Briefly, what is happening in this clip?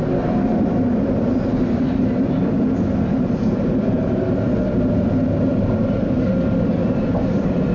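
Inside a moving Alstom Citadis 402 tram.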